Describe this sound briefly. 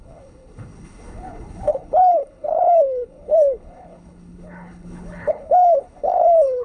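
Male spotted dove cooing its call to females.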